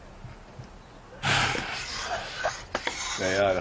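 A plastic ice scraper rasping frost off an aircraft windshield, starting suddenly about one and a half seconds in, with a few sharp clicks of the blade on the glass. A man's voice starts just before the end.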